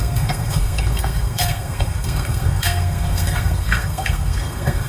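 A silicone spatula stirring a wet sauce mixture in a ceramic bowl, with a few sharp clinks against the bowl about a second or so apart. A steady low hum runs underneath.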